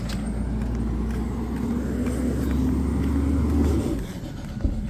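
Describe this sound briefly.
Garbage truck engine running loudly with a slowly rising note.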